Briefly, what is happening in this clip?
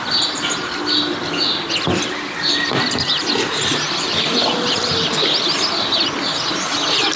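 Birds chirping and calling, faint and scattered, with a few sharp knocks now and then.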